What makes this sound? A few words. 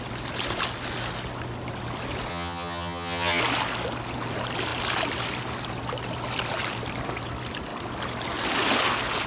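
water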